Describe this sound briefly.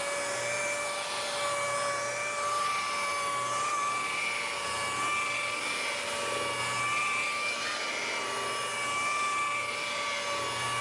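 Makita rotary polisher with a blue foam pad buffing ultra fine machine polish into fresh clear coat, the final polishing step.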